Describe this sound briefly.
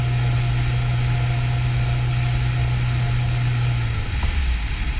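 Kawasaki Ninja 650's parallel-twin engine running under way.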